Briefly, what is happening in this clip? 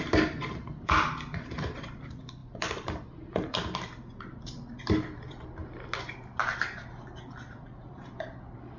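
Light wooden craft pieces and paper being handled and set down on a table: irregular clicks, taps and knocks.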